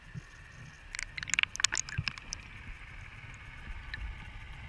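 Underwater sound picked up by a diver's camera beside a wreck: a low steady rumble of water, broken by a quick run of sharp clicks and knocks about a second in that lasts about a second and a half, then a few single ticks.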